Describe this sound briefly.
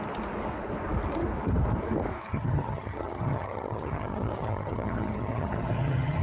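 Electric bike hub motor whining steadily while riding, with wind buffeting the microphone and a few short knocks from bumps in the road surface.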